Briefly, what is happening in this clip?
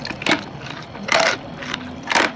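Crunching and chewing of a crumbly white chalky block.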